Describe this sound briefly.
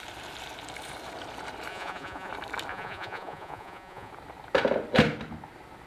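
Diced potatoes sizzling in olive oil and butter in a stainless steel saucepan.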